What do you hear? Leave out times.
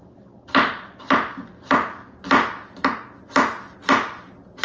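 Chef's knife slicing small red potatoes thin on a wooden cutting board.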